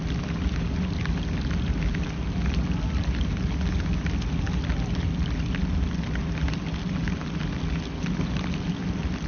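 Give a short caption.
Rain falling on the water and the boat: a steady hiss of rainfall dotted with many small drop hits, over a steady low hum.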